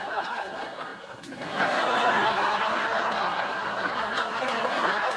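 Studio audience laughing. The laughter dies down about a second in, then a bigger wave of laughter rises and holds.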